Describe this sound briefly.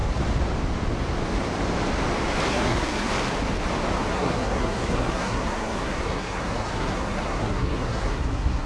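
Ocean surf breaking and washing over a rocky shore shelf, with wind buffeting the microphone in a low rumble.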